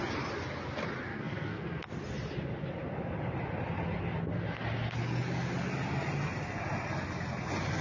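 Car driving on a road: steady engine hum with road and wind noise.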